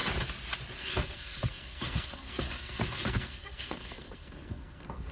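Handling noise from a phone carried against a coat: irregular knocks and rubbing, about two a second, thinning out near the end.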